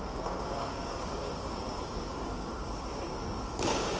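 Steady background noise of a large sports hall with a faint high whine and a faint murmur of spectators, a few faint clicks, and one short loud knock near the end.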